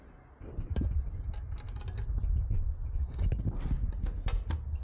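Handling noise as small gilt picture frames are picked up and turned over above a glass display counter: a dense low rubbing rumble broken by many sharp clicks and knocks, starting about a second in.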